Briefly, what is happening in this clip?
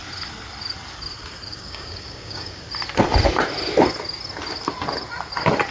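Footsteps on gravel.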